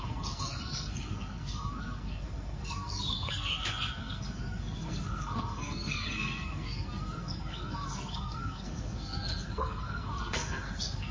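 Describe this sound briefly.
Birds chirping and calling in a dawn chorus: many short, repeated rising-and-falling notes, with higher calls now and then, over a steady low rumble.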